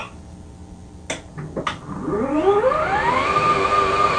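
Electric motor of an ApexDesk Elite Series height-adjustable standing desk starting up as the desk lifts: a whine that rises in pitch for about a second, then holds at a steady pitch. A few faint clicks come before it.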